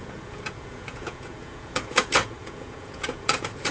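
Small hard-plastic toy clicking and tapping as it is handled: a few sharp clicks about halfway through and another short cluster near the end.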